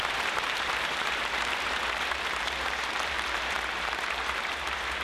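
Audience applauding: many hands clapping steadily in a hall, easing off slightly toward the end.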